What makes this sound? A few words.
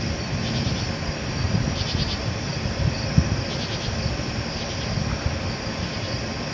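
insects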